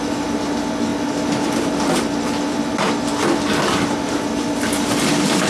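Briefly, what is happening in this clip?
Hands handling objects: scattered sharp knocks and clacks, about eight in all.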